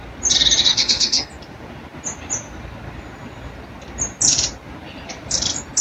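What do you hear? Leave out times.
Long-tailed tits calling: high, thin, repeated notes with short trills.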